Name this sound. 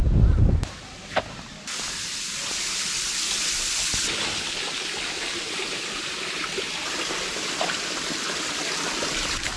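engine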